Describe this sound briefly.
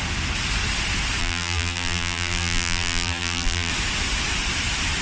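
Artificial waterfall: water pouring off a rockwork ledge in many thin streams and splashing down, a steady, even rush of falling water.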